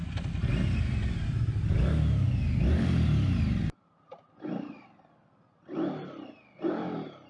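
2022 Indian Scout Rogue's liquid-cooled V-twin running steadily under way, with wind rushing past. It cuts off abruptly about three and a half seconds in, followed by three short revs about a second apart, each swelling and dying away.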